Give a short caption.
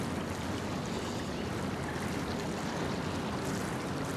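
Steady rushing noise like moving water and wind.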